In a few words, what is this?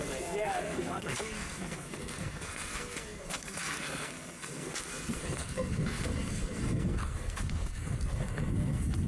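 skis on snow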